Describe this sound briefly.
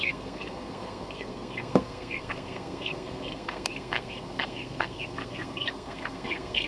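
Pet budgerigar chattering in short, high chirps, many close together at times, as its head feathers are scratched by a finger.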